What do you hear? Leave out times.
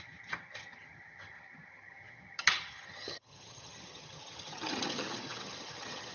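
Knife blade knocking on a wooden chopping board as green chillies are sliced.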